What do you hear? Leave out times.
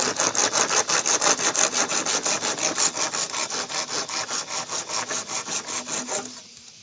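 Hand saw cutting through a bamboo pole in quick back-and-forth strokes. A short run comes first.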